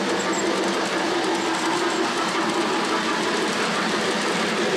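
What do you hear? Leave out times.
O-gauge three-rail model freight train rolling steadily past, a continuous whirring rumble of metal wheels running on the track.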